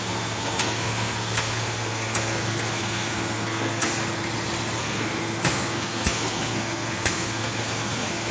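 VOKEDA VKD660A automatic UV coating machine running with a steady hum. About eight sharp clicks come at irregular intervals over the hum.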